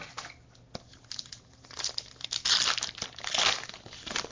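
Wrapper of a baseball card pack crinkling and tearing as it is ripped open, in several loud bursts through the second half. Light clicks of cards being set down on a pile come first.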